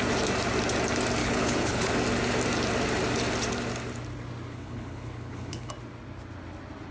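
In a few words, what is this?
frying bacon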